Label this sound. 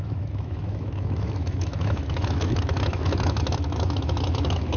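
race car engine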